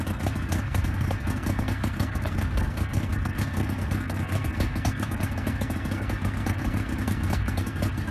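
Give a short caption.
Homemade coaxial helicopter's roughly 60-horsepower engine, fitted with tuned exhausts, running steadily.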